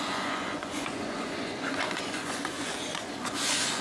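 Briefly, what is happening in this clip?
Hands turning a clear plastic display case: fingers rubbing and sliding on the plastic.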